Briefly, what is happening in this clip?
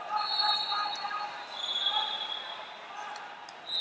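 Busy wrestling hall: a constant murmur of crowd voices.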